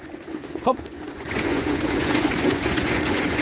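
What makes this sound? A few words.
pigeon wings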